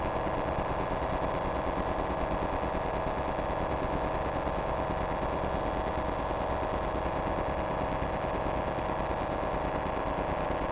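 Infrared signals from several TV remote controls, turned into sound by a light-to-sound device and layered together. They make a dense, steady rattle of very rapid pulses, with a few steady tones running through it.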